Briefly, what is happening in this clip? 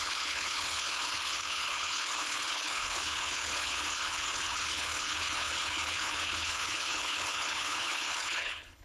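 Ryobi electric hedge shears running with a steady buzz as they clip the candle tips off a mugo pine. The motor stops for a moment several times and starts again.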